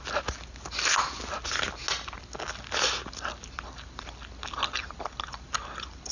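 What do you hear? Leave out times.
A large wad of bubblegum being chewed: wet smacking and clicking in the mouth.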